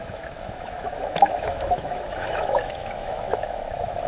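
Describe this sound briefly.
Muffled underwater ambience picked up by a submerged camera: a steady dull wash of water noise with scattered clicks and crackles, a couple of them sharper.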